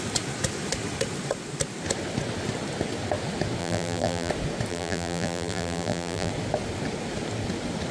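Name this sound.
mortar and pestle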